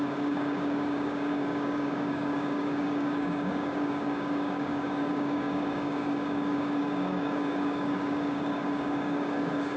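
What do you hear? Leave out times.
Steady whirring hum of a room air conditioner, with one strong low hum note held throughout.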